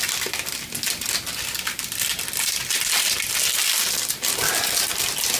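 Crinkling of a thin clear plastic bag being handled and opened to take out a screw-in close-up lens filter, in irregular crackles, loudest about three to four seconds in.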